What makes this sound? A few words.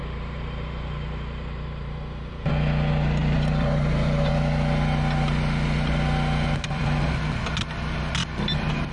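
windlass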